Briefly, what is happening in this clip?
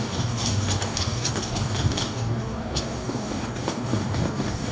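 Small paint roller being rolled back and forth through wet fabric paint over a T-shirt and on a cardboard palette.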